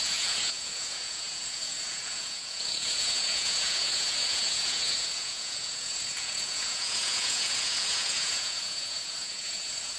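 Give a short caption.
Long chains of dominoes toppling on a hardwood floor: a dense, fast rattling clatter that swells and fades in waves as different runs and fields go over.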